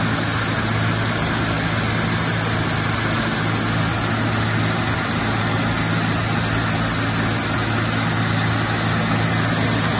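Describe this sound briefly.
Two-colour flexographic printing machine running steadily, film feeding through its rollers: a constant mechanical hum with a faint high whine.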